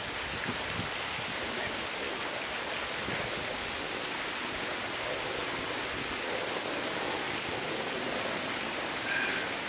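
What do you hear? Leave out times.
Steady rush of running water from the enclosure's stream or waterfall.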